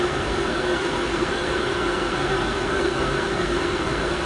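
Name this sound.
humming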